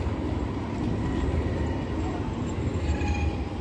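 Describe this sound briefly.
Street tram running along its rails close by: a steady low rumble with faint whining tones above it.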